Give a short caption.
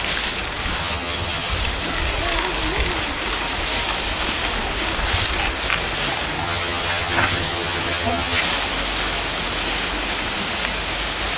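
Steady outdoor ambience at a rural threshing floor: an even high hiss with a low rumble beneath, faint voices and a few small clicks.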